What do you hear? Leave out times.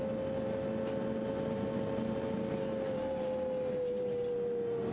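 Mercedes-Benz Citaro O 530 CNG city bus heard from inside the passenger cabin. The natural-gas engine's note falls and quietens as the bus slows.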